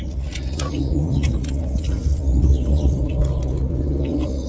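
Light metallic clicks and scrapes of a feeler gauge set, its steel blades clinking as one is slid between a rocker arm and valve stem to check valve clearance, over a steady low hum.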